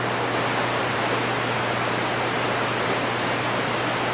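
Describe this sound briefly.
Steady static hiss from an RCI-2995DX radio receiving an empty channel with the squelch open, with a faint low hum underneath. No station is transmitting; it is just band noise between transmissions.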